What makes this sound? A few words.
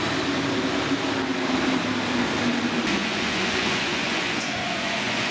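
metro train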